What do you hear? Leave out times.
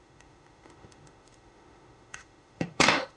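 Small metal parts being handled and fitted together: an aluminium bearing housing and a DC motor clicking lightly.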